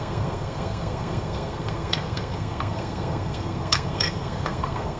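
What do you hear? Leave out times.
Hand-cranked Miller Falls #120 breast drill turning on its high-speed gear, its bit cutting a hole through 1/8 inch steel: irregular light metallic ticks and clinks over a steady low hum.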